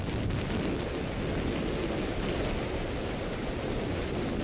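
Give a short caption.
Wind rushing over a goggle-mounted action camera's microphone during a downhill ski run, mixed with the hiss of skis sliding on packed snow.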